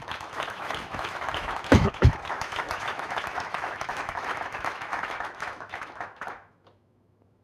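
Audience applauding, a dense patter of many hands clapping that dies away about six and a half seconds in. Two low thumps stand out a little after one and a half seconds in.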